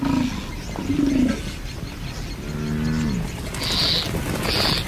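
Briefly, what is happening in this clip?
Cape buffalo calling.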